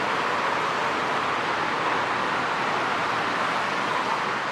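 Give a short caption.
CFM56-7B jet engines of a taxiing Boeing 737-800 at low taxi thrust.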